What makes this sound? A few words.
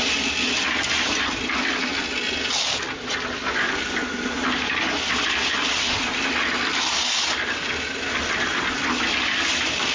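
concrete mixer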